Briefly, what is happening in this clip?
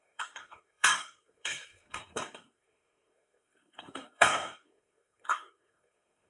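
Aluminium pressure cooker lid being worked open and lifted off: a series of sharp metal clanks and knocks.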